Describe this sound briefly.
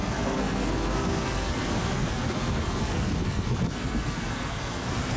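Wind buffeting the camera's microphone: a steady, fairly loud rushing rumble.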